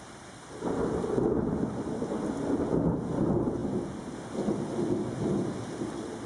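Steady rain, then thunder breaks about half a second in and rolls on in a deep rumble that rises and falls in loudness.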